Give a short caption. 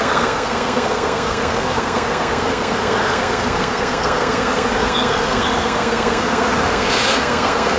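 Honey bees humming at a hive entrance: a faint, steady drone of many wings.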